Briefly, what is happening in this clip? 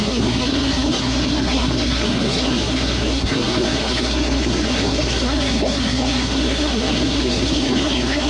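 Aquarium water circulating: a steady trickle and splash of running water over a constant low hum, with a few faint clicks.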